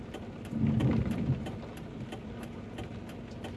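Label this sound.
windscreen wipers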